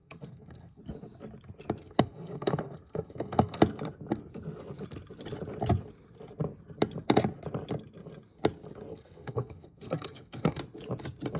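Irregular clicks, taps and scrapes of a screwdriver and stiff wires being worked inside a metal electrical switch box.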